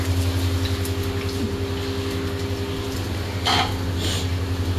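Kitchen dishes and utensils clinking: a click at the start and a louder clatter about three and a half seconds in, over a steady low hum.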